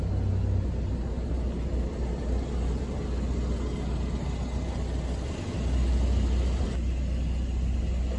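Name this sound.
rumble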